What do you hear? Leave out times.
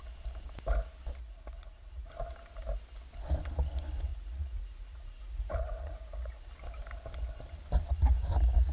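Muffled underwater rumble picked up by a camera in its waterproof housing as the diver moves through the water, with scattered knocks and clicks.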